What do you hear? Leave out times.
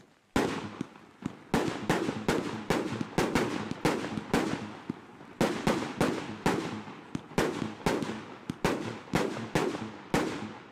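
Gaoo/Röder Hammer Strong Final Verbund, a 60-shot 30 mm firework battery, firing: rapid volleys of sharp, loud bangs from its hard-hitting breaking shells.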